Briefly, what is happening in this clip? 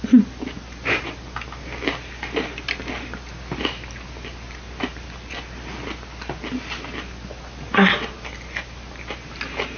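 A raw jalapeño pepper being bitten and chewed: crisp crunches and mouth noises scattered through.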